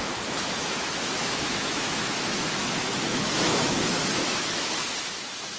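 Sea surf rushing as a steady hiss with some wind, swelling about three and a half seconds in and fading near the end.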